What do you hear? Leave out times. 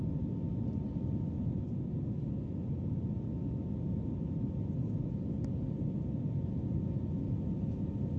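Steady cabin roar of an Airbus A320-family airliner climbing after takeoff.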